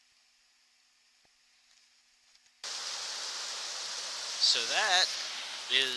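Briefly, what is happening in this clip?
Footsteps crunching through dry fallen leaves on a forest trail, faint and intermittent.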